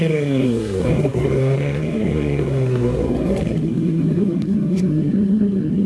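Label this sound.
car exhaust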